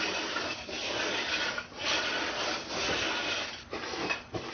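Lint roller rolling over fabric upholstery in about four rough swishing strokes of roughly a second each, picking up dust.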